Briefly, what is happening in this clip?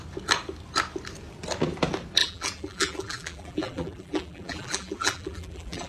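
A person chewing whole raw red chili peppers.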